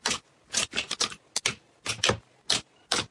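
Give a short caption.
Slime being squeezed and kneaded by hand, giving fast runs of crisp crackling clicks and pops. The clicking comes in several spells.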